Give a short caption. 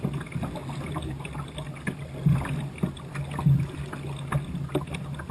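Kayak paddle strokes.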